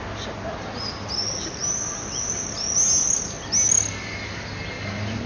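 A small songbird singing: a quick run of short, high chirps from about a second in until about four seconds in, over a steady low background rumble.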